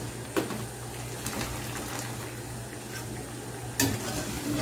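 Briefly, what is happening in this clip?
A metal utensil clinks against a wok and a ceramic bowl as blanched watercress is scooped out of the hot water. There are about six sharp clinks.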